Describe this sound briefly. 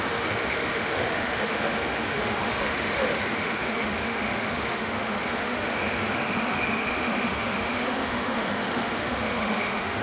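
Passenger train cars rolling slowly past on the rails: a steady rumble of wheels on track, with a faint high whine held through it.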